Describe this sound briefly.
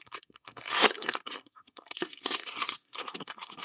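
A foil pack of 2015 Topps Finest baseball cards being torn open.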